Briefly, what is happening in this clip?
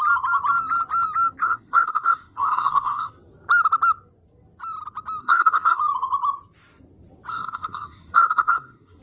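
Zebra dove (perkutut) cooing over and over.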